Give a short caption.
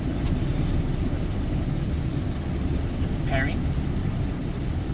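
Steady low rumble of a parked car running, heard from inside its cabin.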